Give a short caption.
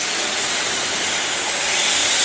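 Several radio-controlled 4x4 short-course trucks racing on a dirt track. Their motors and tyres make a continuous high whir that swells and eases slightly as the pack moves around the track.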